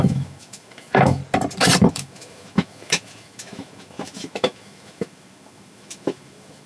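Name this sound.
power drill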